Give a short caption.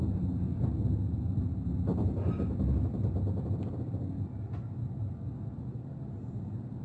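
VR Intercity train running along the track, heard inside the passenger carriage.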